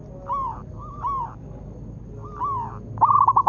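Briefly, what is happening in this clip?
Zebra dove (perkutut) cooing.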